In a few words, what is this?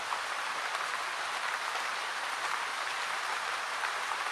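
rain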